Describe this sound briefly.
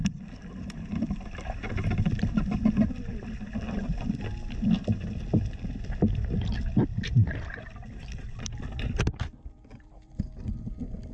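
Water sloshing and bubbling, with many sharp clicks and knocks scattered through it.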